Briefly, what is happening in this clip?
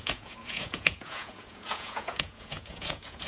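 Kitchen knife filleting a Japanese stargazer on a wooden cutting board: quick, irregular clicks and scrapes as the blade cuts through flesh and skin and taps the board.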